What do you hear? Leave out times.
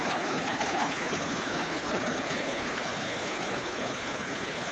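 5-inch gauge model freight train rolling past on its track: a steady hiss of wheels on rail that slowly fades.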